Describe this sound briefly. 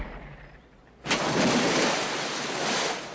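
Water gushing and spraying from a broken fire hydrant on a film soundtrack.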